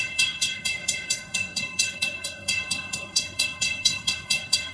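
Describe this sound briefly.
Grade crossing warning bell ringing in rapid, even strokes while the crossing gates lower.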